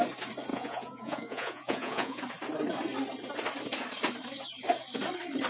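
Dining-table sounds: short clinks of spoons and forks against plates and glasses over a low murmur of voices in the room.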